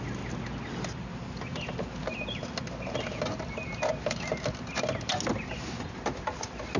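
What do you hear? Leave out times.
Plastic wiring-harness connectors clicking and rattling as they are wiggled and pulled off the back of a car radio receiver.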